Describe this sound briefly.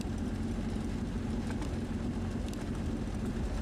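1957 Škoda 440 Spartak's four-cylinder engine running steadily as the car drives, heard inside the cabin over road noise, with a few knocks along the way.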